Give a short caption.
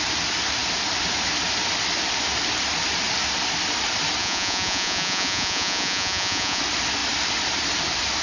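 Small waterfall pouring over rock ledges into a shallow pool: a steady, unbroken rush of falling water.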